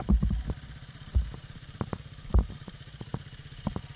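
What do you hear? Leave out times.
An enduro dirt bike's engine revs in a few bursts.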